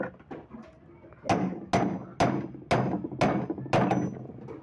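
Steel hammer knocking a tight first-speed gear down onto a tractor gearbox main shaft: about seven metal-on-metal blows, roughly two a second, starting about one and a half seconds in, each with a short ring. The gear is a bit jammed on the shaft because it has no bush.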